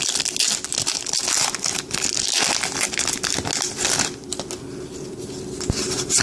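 Pokémon booster pack's foil wrapper crinkling and tearing open, a dense crackle that lasts about four seconds. After that it drops to quiet handling of the cards, with a couple of soft ticks near the end.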